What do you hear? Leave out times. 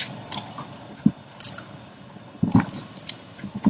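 Metal kitchen tongs clicking and clinking against a stainless steel saucepan while lasagne sheets are fed into boiling water, in irregular sharp taps.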